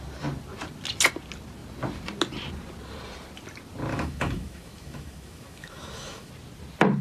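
Close-miked eating sounds: wet mouth clicks and smacks of chewing, with a couple of short, audible breaths, one about three and a half seconds in and one near the end, from a mouth burning on very spicy food.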